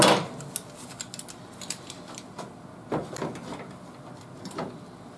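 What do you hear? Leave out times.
A hand-formed sheet-metal patch panel scraping and rubbing against the car body as it is fitted, with clicks and clunks from locking pliers (vise grips) clamping it in place. The sounds come in a few short bursts separated by quiet stretches.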